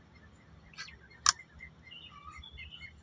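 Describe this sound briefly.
Newly hatched Muscovy ducklings peeping softly in the nest: scattered short, high chirps.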